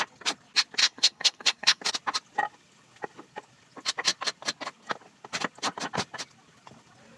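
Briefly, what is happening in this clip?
Hand tool chopping into a teak board.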